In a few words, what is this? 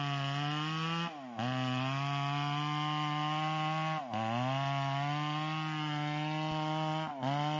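chainsaw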